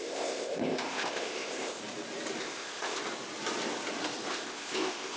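A child's snow shovel knocking down on a snowy driveway, a sharp clack about half a second in and a smaller one just after, then the blade scraping and scuffing through snow.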